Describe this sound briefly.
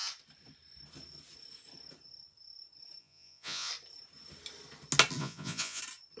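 Electric hair clippers running with a steady buzzing hum as they cut hair.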